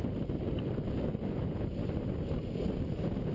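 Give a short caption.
Strong wind blasting the microphone as a steady low rumble, over water rushing past the hull of a sailboat heeled hard under sail.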